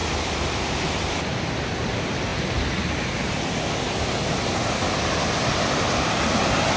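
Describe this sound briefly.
Creek water rushing over rocks and small cascades.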